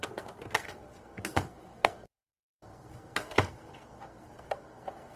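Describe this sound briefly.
Scattered sharp clicks and knocks of hard plastic being handled: the battery cover of a plastic toy coin bank coming off and AA batteries being fitted against its spring contacts.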